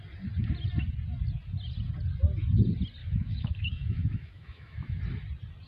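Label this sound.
wind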